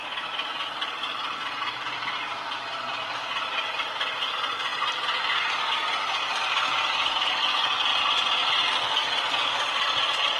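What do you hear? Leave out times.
Model train wheels rattling and clicking over the track, with a Heljan class 33/1's LokSound v4 sound decoder playing its diesel engine through a small 23 mm speaker.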